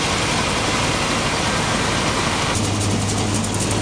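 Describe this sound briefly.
Pull-type John Deere 360 combine harvester threshing: its drum, shakers, sieves, belts and fan running with a steady, dense mechanical clatter and rush.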